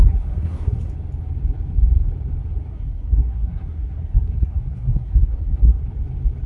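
Old Suzuki Carry 1.0 pickup's 1.0-litre four-cylinder engine and road rumble heard inside the cab while driving, a steady low rumble that swells and dips. A brief thump sounds just after the start.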